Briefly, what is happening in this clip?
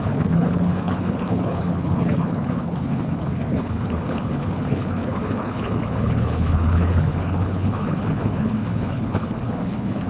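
Cats lapping milk from a plastic pet bowl: a fast run of small wet tongue clicks and slurps, with several cats drinking at once, over a low steady background rumble.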